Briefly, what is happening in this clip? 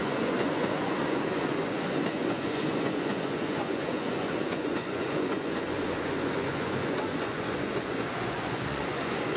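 JR Central Kiha 85 diesel express train running past, its engines and wheels making a loud, steady rumble with clickety-clack over the rail joints.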